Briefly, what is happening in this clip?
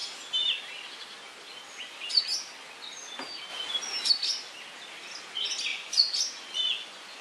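Oriental magpie robin singing.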